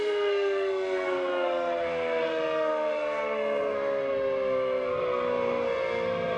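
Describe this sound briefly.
Federal Signal Model 7T outdoor warning siren sounding the alert signal, a steady unwavering tone.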